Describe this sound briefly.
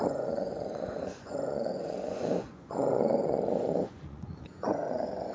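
Tiger purring.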